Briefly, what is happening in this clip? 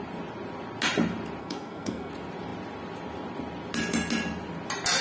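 Metal spoon stirring in a nonstick frying pan, scraping and knocking against the pan with a series of sharp clinks and knocks.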